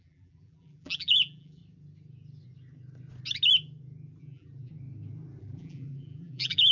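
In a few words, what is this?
bulbul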